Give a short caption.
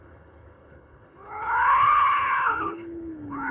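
Two tomcats caterwauling at each other in a territorial standoff.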